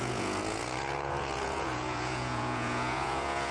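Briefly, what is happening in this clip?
Yamaha Raptor ATV's single-cylinder four-stroke engine revving up and down over and over as it is ridden through snow, with a steady hiss underneath.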